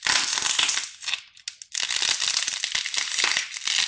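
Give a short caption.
Hardened painted clay crust of a twisted bread-shaped clay loaf cracking and crunching as hands bend and squeeze it apart.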